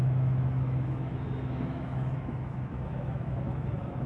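Steady low electrical or mechanical hum of the room's background noise, easing off somewhat in the middle.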